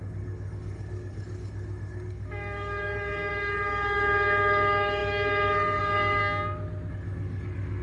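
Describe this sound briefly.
A DF8B diesel-electric freight locomotive approaching with an empty ballast train, its engine running as a low, steady growl that grows louder all the way through.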